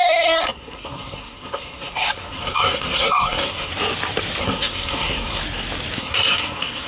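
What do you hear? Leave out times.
Beauceron puppies whining and yelping.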